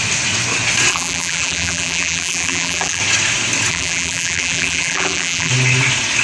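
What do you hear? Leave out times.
Pancit canton noodles sizzling in an aluminium pot as they are tossed with a metal ladle and spoon: a steady frying hiss, with a few sharp clinks and scrapes of the utensils against the pot.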